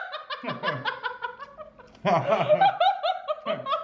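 A woman and a man laughing together in quick, repeated bursts. The laughter comes in two bouts, the second starting about two seconds in.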